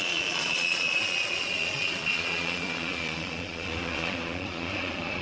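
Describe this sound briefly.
Boeing E-3A Sentry AWACS jet flying past with its four Pratt & Whitney TF33 turbofans running: a steady jet rumble with a high whine that slides down in pitch as the aircraft passes and moves away.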